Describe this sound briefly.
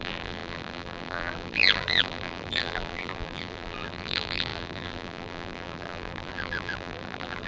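Birds chirping.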